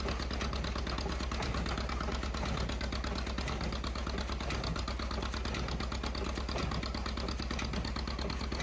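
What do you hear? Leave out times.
John Deere B two-cylinder tractor engine running steadily under load while a John Deere 14T square baler clatters as it picks up and packs corn stalks. The sound swells a little late on.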